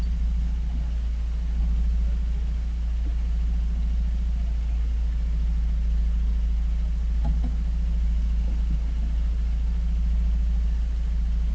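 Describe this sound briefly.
Small outboard motor running steadily: a low steady rumble with a hum.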